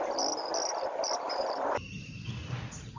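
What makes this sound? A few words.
insects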